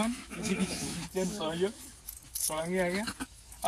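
A person's voice speaking in short, broken phrases with pauses between them, over a light metallic jingling.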